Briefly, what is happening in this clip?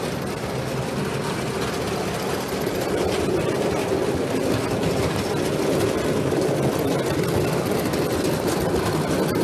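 7mm-scale (O gauge) model goods train running across a viaduct: its motor and wheels rumble steadily on the track. The sound grows gradually louder as the train comes nearer.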